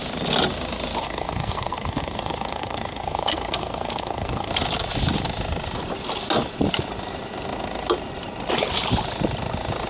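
Handling noise in a small boat: scattered sharp knocks and clicks of gear against the hull, loudest about six and a half seconds in, over a faint steady hiss.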